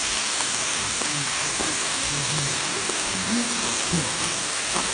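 Steady hiss of a waterfall, a thin stream of water falling about 50 feet onto the rock floor below, with faint voices in the background.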